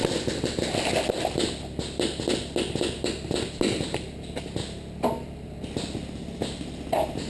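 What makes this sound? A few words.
paintball marker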